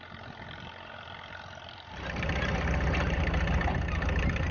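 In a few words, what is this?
crawler tractor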